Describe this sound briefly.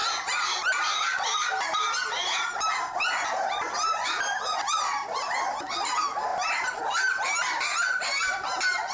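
A litter of Great Dane puppies whining and yelping together, many short high cries overlapping into a continuous chorus.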